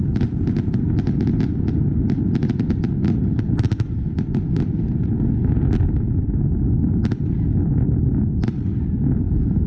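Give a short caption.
Fireworks display at close range.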